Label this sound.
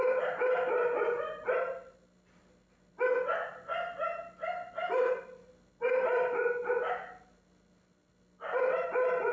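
dog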